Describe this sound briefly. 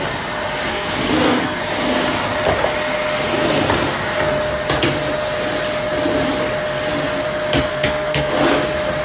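Canister vacuum cleaner running steadily over a wooden floor, its motor giving a constant whine under the rush of air.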